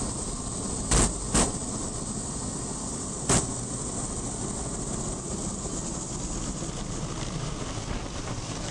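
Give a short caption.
Mi-8 helicopter's twin turbines and main rotor running close by: a loud steady rush with a high turbine whine.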